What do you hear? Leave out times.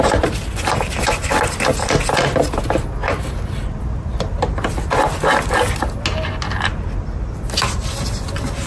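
A ratchet wrench clicking in short runs and hand tools knocking against metal as the intake manifold bolts are undone. The clicks come irregularly, in quick clusters.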